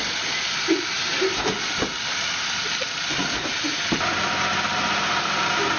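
Robot intake's electric motors spinning rows of green compliant wheels continuously, a steady whirring hiss, with a few soft knocks. About two-thirds of the way through, a steady whine joins in.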